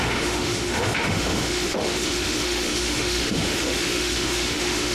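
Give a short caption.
Food sizzling steadily in a frying pan on the stove.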